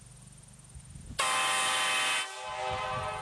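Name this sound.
train horn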